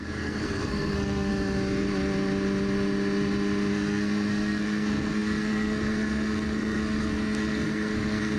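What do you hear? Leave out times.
BMW S1000RR's inline-four engine running at steady cruising revs, over wind rush on the helmet camera.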